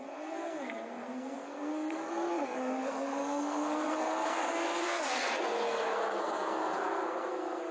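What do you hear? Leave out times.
Nissan R35 GT-R's twin-turbo V6, fitted with an HKS Legamax catback and a non-resonated mid-pipe, accelerating hard toward the microphone. The pitch climbs and drops at two gear changes.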